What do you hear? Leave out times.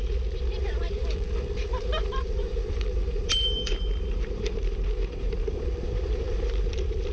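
Steady wind and road rumble on a bicycle-mounted action camera while riding along a paved path.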